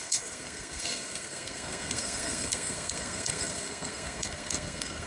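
Campfire embers under fish in wire grill baskets crackling, with scattered small pops and two loud sharp clicks near the start, over a steady low rush of the river.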